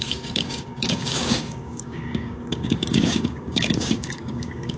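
Tape measure blade being pulled out further along carpet: scattered soft clicks and scrapes of handling, with a longer scraping rush about half a second in.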